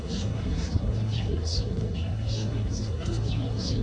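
A small bird chirping over and over in short, high, falling notes, about two or three a second, over a steady low hum.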